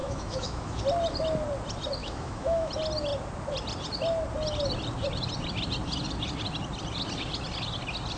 Chaumont-Gistoux, Belgique - Swallows
Swallows concert near an old farm. It was the end of the nap, they all went in the wind just after the recording.